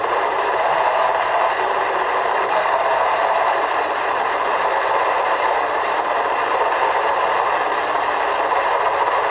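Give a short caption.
Static from a portable AM radio tuned to 1340 kHz, coming through its speaker as a steady, rough noise without a break.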